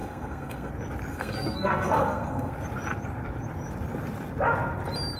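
Stray dogs eating, with a dog giving two short vocal sounds, about one and a half and four seconds in.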